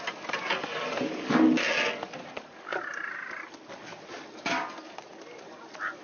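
Soaked rice tipped from wicker baskets into a big pot of boiling mutton stock for biryani: splashing and sloshing, with sharp knocks as the baskets strike the pot. Short voice-like calls break in, the loudest about one and a half seconds in.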